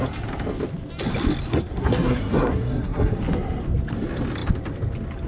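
Fishing reel being worked under the load of a large hooked fish: irregular gear and ratchet clicking from the reel over low boat and water noise.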